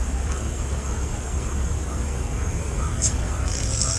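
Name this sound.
insect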